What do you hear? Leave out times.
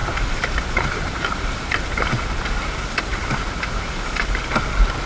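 Water lapping against the hull of a dragon boat drifting at rest.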